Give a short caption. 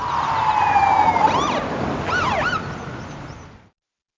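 Police car sirens: a slow wail rising and falling, overlapped by quick yelping sweeps.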